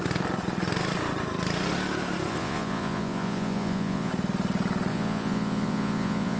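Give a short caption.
Freshly rebuilt 5 hp Briggs & Stratton single-cylinder flathead engine running just after starting.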